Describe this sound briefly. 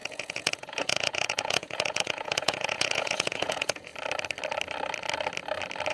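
Mountain bike riding fast over rough dirt singletrack, picked up by a camera mounted on the bike: constant rattling and clattering of the frame and parts, with tyres bumping over rocks and roots.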